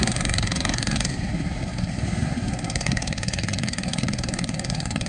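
An engine idling steadily, with a faint high hiss that drops away about a second in.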